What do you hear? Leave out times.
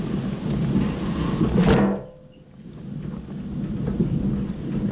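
Steel wheelbarrow loaded with birch log rounds rolling over bumpy grass, rumbling and rattling.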